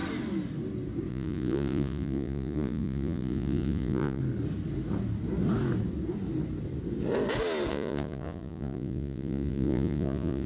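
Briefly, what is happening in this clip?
Several high-capacity sport motorcycles revving over and over, engine notes rising and falling in quick, overlapping blips, with crowd voices underneath.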